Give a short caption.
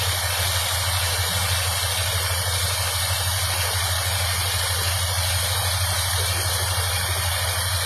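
Paddlewheel pond aerator running: its four paddle wheels churn and splash water in a steady rush, over a steady low hum.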